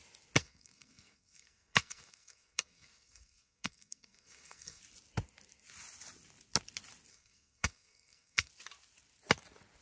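A wooden-handled digging hoe chopping into hard, dry soil: about ten sharp strikes, roughly one a second at an uneven pace.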